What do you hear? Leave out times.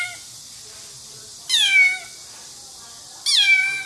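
Tabby kitten meowing.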